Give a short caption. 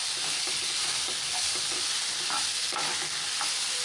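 Ivy gourd pieces sizzling in hot oil in a kadai as a spatula stirs them, with frequent scrapes and clicks of the spatula against the pan.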